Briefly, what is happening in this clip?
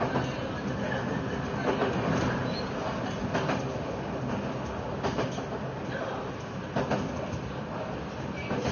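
Electric train running at speed, heard from inside the driver's cab: a steady rumble of wheels and running gear.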